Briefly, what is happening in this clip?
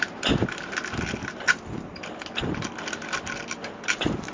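Scattered light metallic clicks and scrapes of a hex key working the cover bolts loose on a jackhammer's motor housing.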